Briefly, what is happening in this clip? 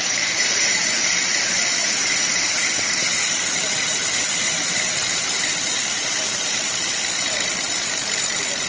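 Mavic Deemax Ultimate rear hub's freehub buzzing as the wheel spins freely: its pawls click too fast to pick apart, making one continuous high buzz. The buzz starts suddenly and slowly fades over the rest of the time.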